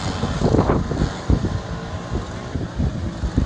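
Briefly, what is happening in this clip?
Small minibike engines running and revving as the bikes race around the course.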